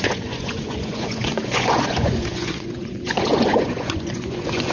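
Small boat being paddled and pushed through dense water hyacinth: irregular splashes, knocks and the rustle of plants, with a few louder strokes about two seconds in and again past the middle.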